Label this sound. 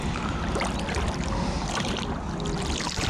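oar strokes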